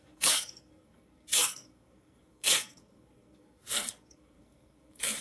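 A cat sneezing five times in a row, a little over a second apart, each a short sharp burst; the last two are weaker.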